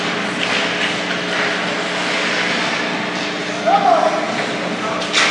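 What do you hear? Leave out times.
Live ice hockey rink sound: sharp knocks of sticks, puck and bodies against the boards, mixed with shouts from players and spectators over a steady background hum.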